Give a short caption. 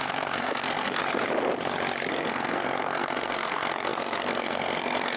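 Sharkmouth warbird fighter's V-12 piston engine idling steadily as it taxis, its propeller turning.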